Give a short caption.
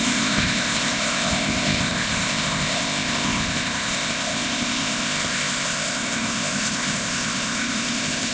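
Small engine of paving equipment running steadily.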